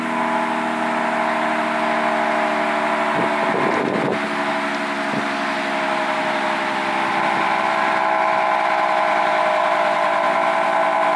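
Twin-headed electromechanical warning siren sounding steadily during its monthly test, a sustained chord of tones drifting slowly in pitch and growing louder about eight and a half seconds in. A short burst of noise comes about three and a half seconds in.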